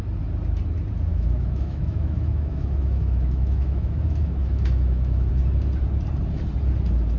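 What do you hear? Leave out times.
Volvo D8K 7.7-litre six-cylinder turbo diesel of a Volvo B8RLE bus, heard from inside the passenger cabin: a steady low idle while the bus stands.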